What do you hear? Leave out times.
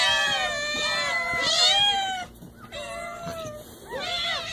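A dozen or so domestic cats meowing all at once, many calls overlapping and gliding up and down in pitch.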